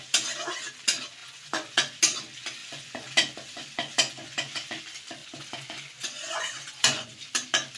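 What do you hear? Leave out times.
Eggs sizzling in hot oil in a metal kadai while a metal spatula scrapes and taps against the pan, stirring and breaking them into a scramble.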